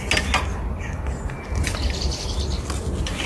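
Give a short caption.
Small birds chirping.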